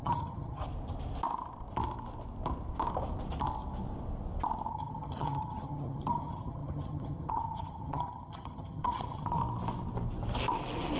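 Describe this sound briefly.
Rubber handball being struck by hand and bouncing off the concrete wall and court floor.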